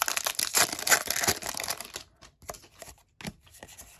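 Foil wrapper of a Pokémon Chilling Reign booster pack being torn open and crinkled for about two seconds. Then fainter rustles and taps as the cards are slid out and handled.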